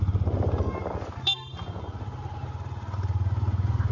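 Motor scooter's single-cylinder engine running under way, a fast, even pulsing note that grows louder about three seconds in as the throttle opens. A short high beep cuts in about one and a half seconds in.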